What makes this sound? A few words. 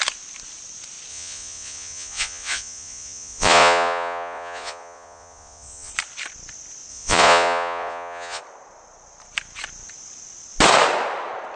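pistol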